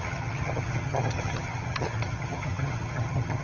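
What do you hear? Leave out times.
Water washing and splashing as stand-up paddles stroke through a canal, over a steady low drone, with a few faint ticks from the paddles and boards.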